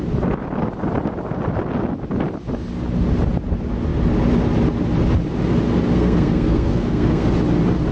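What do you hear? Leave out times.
Motorboat under way: a steady engine hum under water rushing past the hull, with heavy wind buffeting the microphone.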